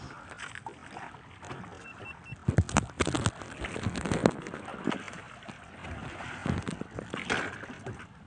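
Water sloshing against the hull of a small outrigger fishing boat, with wind on the microphone and scattered knocks and clatter on board.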